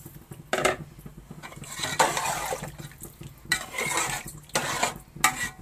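Metal ladle stirring a watery pot of potatoes and turnips, knocking and scraping against the metal pot with about five sharp clinks spread through, over a wet sloshing background.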